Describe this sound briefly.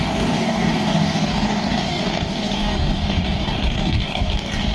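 A small engine running steadily at an even speed, a constant low hum.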